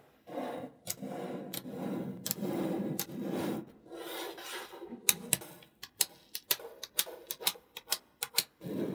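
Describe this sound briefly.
Small magnetic balls clicking as they snap together.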